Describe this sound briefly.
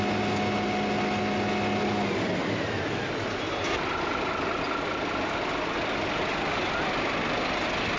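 Fire truck's diesel engine running steadily while its ladder is in use.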